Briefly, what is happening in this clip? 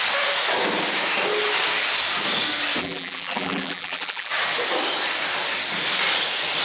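Several radio-controlled off-road buggies racing together, their motors whining up and down in pitch as they accelerate and brake round the track.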